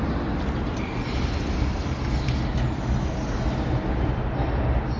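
Steady machinery hum with an even hiss, with no distinct strokes or rhythm.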